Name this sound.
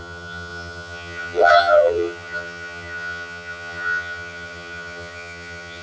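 child's voice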